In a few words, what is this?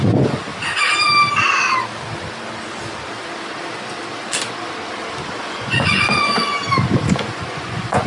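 rooster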